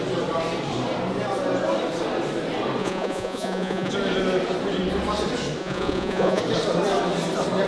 art opening, Kronika Gallery Bytom Poland